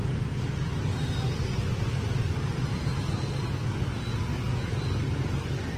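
Steady street traffic, mostly motorbikes and cars passing, heard as a continuous low rumble.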